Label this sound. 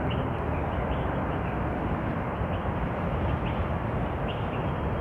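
outdoor ambience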